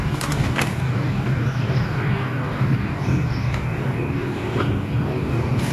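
A clear plastic bag crinkles in short bursts in the first second as it is handled, over a steady low background hum. A few faint bird chirps come in the middle.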